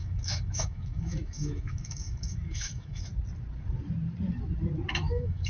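Mouth and hand sounds of someone eating boiled blue crab: wet smacks and sucks as crab meat is pulled from the shell with the mouth, with short crackly clicks from shell pieces being picked apart. A steady low rumble runs underneath.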